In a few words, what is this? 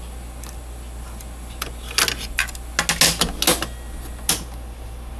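boombox buttons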